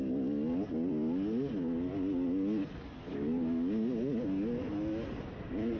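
Dirt bike engine running under throttle, its pitch rising and falling as the rider works the throttle, with a brief drop-off a little before halfway before it pulls again.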